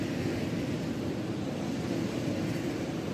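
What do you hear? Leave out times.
Diesel-hauled track-renewal work train passing close by, with a steady rumble and wheel noise from the wagons and track machinery.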